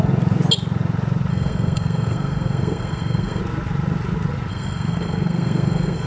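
Small motorcycle engine running steadily under way, heard from the bike itself, with a brief high chirp about a second in.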